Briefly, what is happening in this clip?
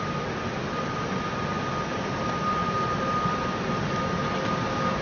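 Red ÖBB electric locomotive moving slowly through the station.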